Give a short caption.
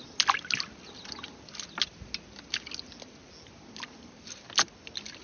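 Wet fishing net handled by hand as small fish are picked out of it: quiet, irregular soft clicks and rustles, with a few sharper clicks scattered through.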